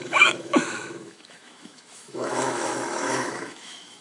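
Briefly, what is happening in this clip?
Rottweiler–Newfoundland mix dog growling in three long, low bouts.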